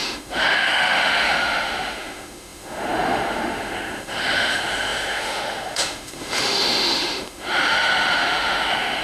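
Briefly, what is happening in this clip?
Loud, deep breathing held through a yoga pose.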